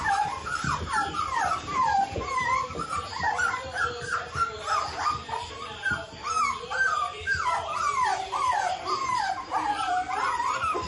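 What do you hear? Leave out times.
A litter of five-week-old miniature poodle puppies whining and yipping together without pause, many short high cries overlapping, often falling in pitch.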